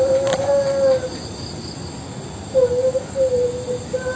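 Crickets chirping steadily. Over them comes a drawn-out, wavering wail-like tone, once at the start and again for the last two seconds. A single click sounds about half a second in.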